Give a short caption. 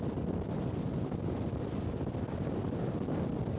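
Motorboat engine running at speed.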